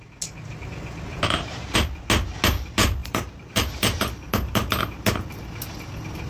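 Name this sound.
hammer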